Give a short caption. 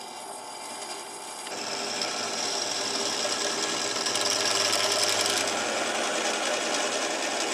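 Power drill running, its bit boring bolt holes through a metal flange plate clamped in a vise, with a steady motor hum under the cutting noise.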